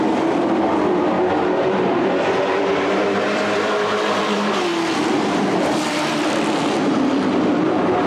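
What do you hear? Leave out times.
Dirt-track race trucks running laps on the oval, their engines droning loudly with pitch rising and falling as they go through the turns.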